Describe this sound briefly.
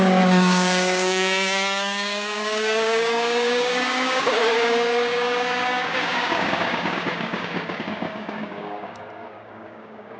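Zytek V8 of the MG-AR1 Furore race car, first running at a steady note as the car pulls away and fades.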